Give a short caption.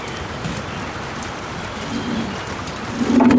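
Small wood fire crackling in the firebox of a metal wood-burning stove while sticks are handled and pushed in, with soft knocks of wood.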